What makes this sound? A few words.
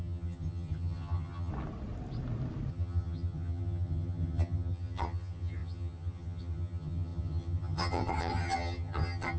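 mug and spoon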